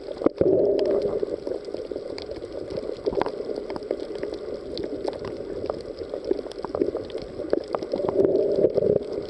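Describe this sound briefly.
Underwater ambience picked up through a camera's waterproof housing on a shallow reef.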